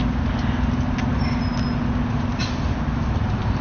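Iveco city bus engine running with a steady low drone as the bus pulls in to the kerb and slows. A faint short high squeal comes about one and a half seconds in, and a brief hiss a little later.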